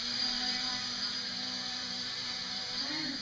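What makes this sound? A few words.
quadcopter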